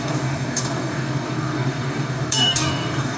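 A spatula scraping and clinking against a non-stick kadai as a tomato masala is stirred, with a few sharper knocks. A steady low hum runs under it.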